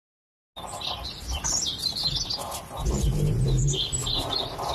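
Birds chirping repeatedly, starting about half a second in, with a low rumble briefly underneath in the middle.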